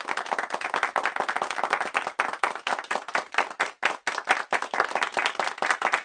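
Dense, irregular patter of many sharp clicks, like clapping, with no pitch to it.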